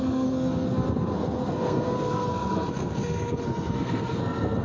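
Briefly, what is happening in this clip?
Mumbai suburban local train (EMU) running, heard from its open doorway: a steady rush of running noise with the traction motors' whine slowly falling in pitch as the train slows toward a station.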